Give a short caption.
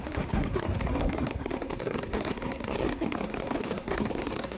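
Fireworks display going off in a dense, unbroken barrage of bangs and crackling.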